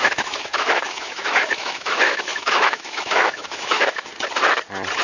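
A hiker's heavy, rhythmic breathing, out of breath from exertion, about one and a half breaths a second.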